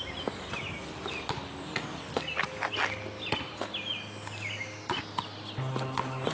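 A soccer ball being juggled on foot and knee: about a dozen sharp, irregularly spaced taps as the ball is struck, with birds chirping.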